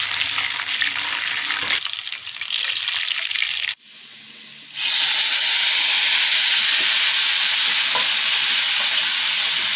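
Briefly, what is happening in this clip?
Hot oil sizzling as a tarka of garlic, whole red chillies, cumin and curry leaves fries, stirred with a spatula.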